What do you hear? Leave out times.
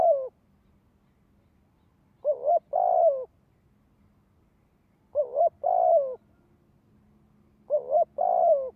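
Spotted dove cooing.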